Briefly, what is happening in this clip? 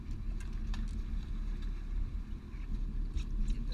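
Fishing boat's engine running with a steady low rumble, with a few light clicks and knocks over it.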